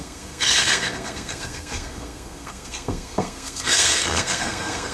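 A woman crying without words: two heavy, breathy sobbing breaths, one about a second in and a louder one about four seconds in.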